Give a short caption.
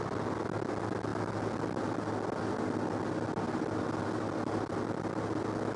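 The B-17's four radial engines, heard inside the fuselage as a loud, steady drone with a constant low hum under it.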